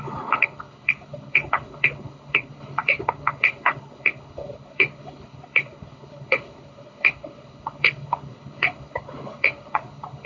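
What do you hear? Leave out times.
Hex driver turning a small screw into a plastic part of an RC crawler kit.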